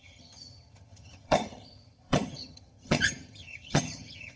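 A heavy cleaver chopping through beef ribs onto a wooden log block: four sharp chops, a little under a second apart.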